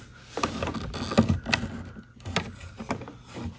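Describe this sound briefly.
Plastic body panels of a Sea-Doo personal watercraft being worked loose by hand: irregular clicks, knocks and scraping of plastic on plastic.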